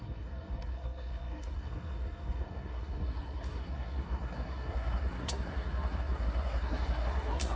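Lead GE ES44AC and ES44DC diesel locomotives of a BNSF stack train approaching and passing, a deep engine rumble that grows louder about five seconds in. A few sharp clicks stand out over it.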